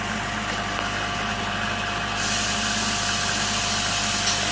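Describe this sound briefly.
Steady hum of running lab equipment, with a few sharp metallic clicks from handling the metal electrode holder of a carbon-coating vacuum evaporator.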